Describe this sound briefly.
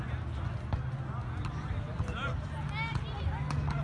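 Men's outdoor volleyball game.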